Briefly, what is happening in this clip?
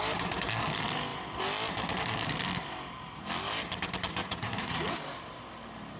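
Tuned sports car engine revved hard.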